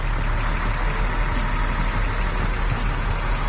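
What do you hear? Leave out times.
Military cargo truck's diesel engine running steadily as the truck drives slowly on a flat rear tire with torn sidewalls.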